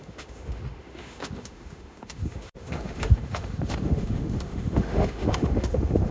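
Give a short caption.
Bicycle rolling over a rough, rutted dirt and gravel track.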